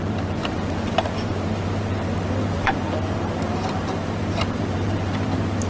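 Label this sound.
hand tools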